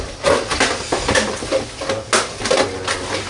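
Intermittent kitchen clatter: scattered clicks and light knocks of jars and utensils being handled on a benchtop.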